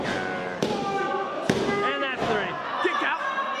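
Pin count in a wrestling ring: two sharp slaps on the ring mat about a second apart, the referee's count cut off before three by a kickout, with voices shouting over it.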